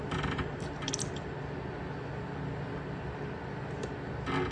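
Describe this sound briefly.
Coolant hose being squeezed by hand to bleed the cooling system of a Polaris 800 two-stroke snowmobile engine.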